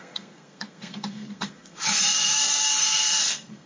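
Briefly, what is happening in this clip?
Cordless drill-driver backing out the screws that hold an LED cooler, in several short runs of steady motor whine.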